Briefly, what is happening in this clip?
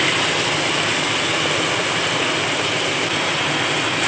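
Tap water pouring in a steady stream into an aluminium pot of raw eggs, splashing over the eggs as the pot fills.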